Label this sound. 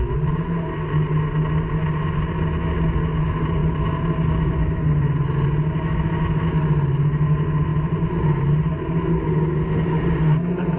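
drone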